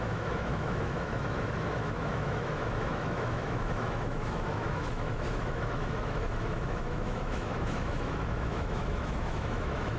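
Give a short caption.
Steady running noise heard inside an R160B subway car with Siemens propulsion: wheels rumbling on the rails, unbroken and at an even level.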